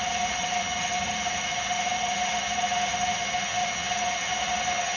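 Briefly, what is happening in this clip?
Blade 300 X electric RC helicopter's brushless motor, gears and rotors, heard close up from its underside, whining loudly and steadily.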